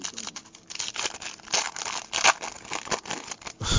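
A foil trading-card pack being torn open, its wrapper crinkling and rustling as the cards are slid out. A dull thump comes near the end.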